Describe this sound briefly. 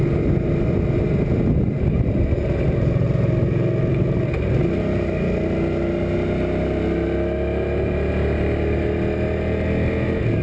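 Suzuki M800 V-twin motorcycle engine running under way, with steady wind noise on the microphone.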